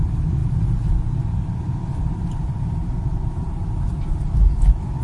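A car in motion heard from inside the cabin: a steady low rumble of engine and road noise, with a brief louder low bump about four and a half seconds in.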